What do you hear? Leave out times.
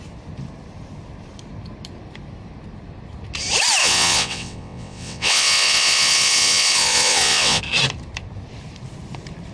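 A 12 V cordless drill-driver drives wood screws into the plywood side of a loom frame.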